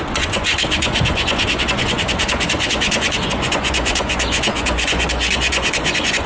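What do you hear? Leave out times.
Folded sandpaper rubbed by hand along the edge of a walnut-veneered dresser panel, quick back-and-forth strokes scraping off the old finish.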